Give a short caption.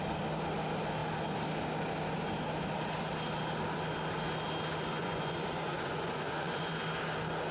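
Twin CFM56-7 turbofan engines of a Boeing 737-700 business jet running at taxi power: a steady, even jet noise.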